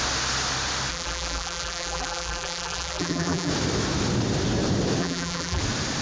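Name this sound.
thunderstorm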